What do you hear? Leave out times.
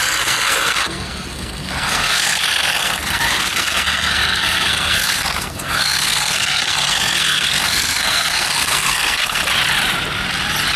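Homemade RC drift car's small electric motor whirring as the car drives and slides, with its tyres scrubbing across the floor. The sound cuts off and picks up again several times.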